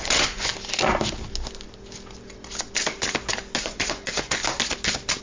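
A deck of oracle cards being shuffled by hand: a run of short card clicks and flicks, more spread out at first and coming quicker and more evenly in the second half.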